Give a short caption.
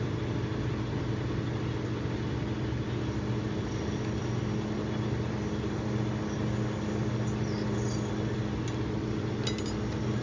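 Steady low hum of a running motor, with a few light clinks of metal hand tools being picked up and set down among other tools.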